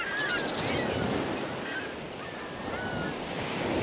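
Ocean surf washing steadily, with a few short bird calls over it, the first near the start.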